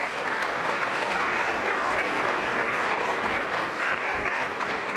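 Audience applauding steadily, dying away at the end.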